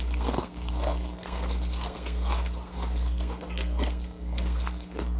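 Crunching and chewing of toasted cracker chips (Ritz Toasted Chips, sour cream and onion) in irregular crisp crunches. Underneath runs a low hum that swells and fades about every three quarters of a second.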